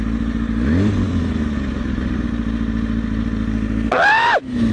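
Motorcycle engine idling at a standstill, with a short blip of the throttle about a second in. Near the end a loud, brief, high-pitched shout rises and falls over the engine.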